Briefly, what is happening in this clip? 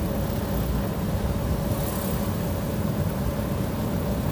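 Golf cart riding along: a steady, even running noise with a faint steady hum, with no starts, stops or knocks.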